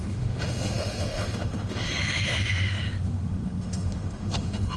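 Schipperke puppy digging in loose garden soil with its front paws: scattered scratches and scrapes, with a longer hissing scrape about two seconds in that lasts about a second.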